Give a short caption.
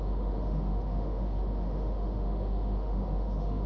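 Steady low hum with a faint hiss of background noise, unchanging throughout; no distinct handling sounds.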